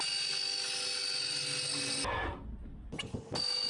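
Two-post car lift's electric motor running with a steady high whine, lifting a car body off its frame. It drops out for about a second midway, then runs again.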